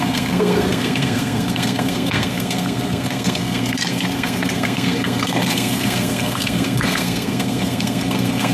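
An egg frying in a nonstick skillet, sizzling steadily with scattered small pops, while a silicone spatula scrapes under it with a couple of soft knocks. A steady low hum runs underneath.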